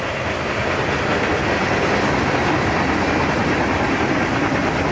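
Freight train of tank cars rolling past on the tracks: a steady noise of wheels running on rail.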